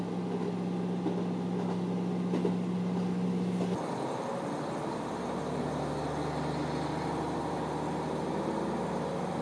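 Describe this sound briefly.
KiHa 40 diesel railcar under way, heard from inside: a steady diesel engine drone with the wheels clicking over rail joints.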